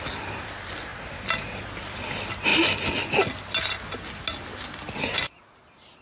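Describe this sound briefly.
Domestic cat giving several long, drawn-out meows, each falling in pitch.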